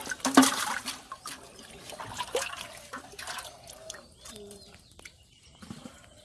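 Water splashing and sloshing in a clay pot as hands grab live red carp and lift them out, the biggest splash about half a second in, then smaller drips and splashes that die away.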